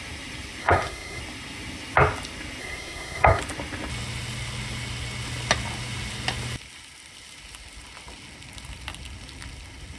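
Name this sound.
knife chopping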